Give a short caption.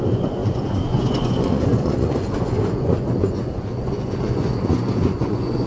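Narrow-gauge steam train approaching and passing close by.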